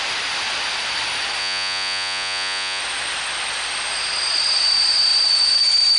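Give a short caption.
Passenger train rolling slowly along a station platform, a steady rushing noise of the coaches.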